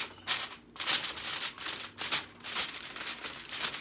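Aluminum foil crinkling in irregular bursts as hands press and crimp it down over the edges of a baking dish.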